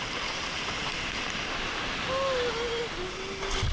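Shallow surf washing and rushing around a bodyboard being towed through the water. Near the end, a loud splash as a wave of water breaks over the board and its camera.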